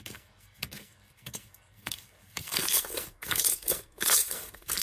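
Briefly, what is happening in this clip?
Slime squeezed, poked and stretched by hand: quick sticky clicks and pops.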